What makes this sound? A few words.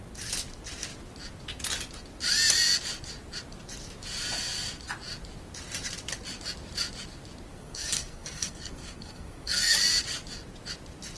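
robot motor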